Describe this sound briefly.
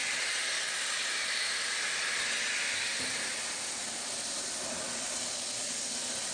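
Steam locomotive letting off steam, a loud steady hiss.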